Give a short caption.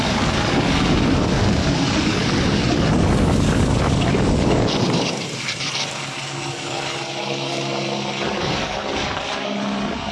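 Air ambulance helicopter climbing away overhead after take-off, rotor and turbine noise.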